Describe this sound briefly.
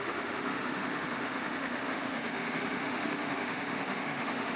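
Benelli Tornado Tre 900's three-cylinder engine idling steadily, in neutral, with no revving.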